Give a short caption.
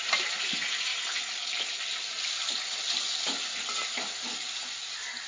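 A wet ground paste of tomato, green chillies, coriander, ginger and garlic hitting hot oil and fried onions in a steel pot and sizzling hard.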